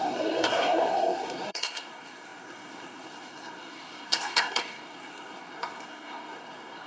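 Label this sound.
deep frying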